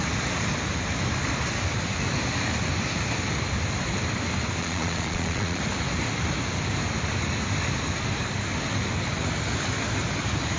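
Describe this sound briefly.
Muddy flash-flood water rushing down a rocky channel, a steady, unbroken wash of noise.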